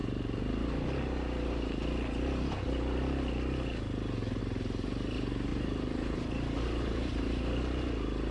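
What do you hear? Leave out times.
Yamaha XT 600's single-cylinder four-stroke engine running steadily under way.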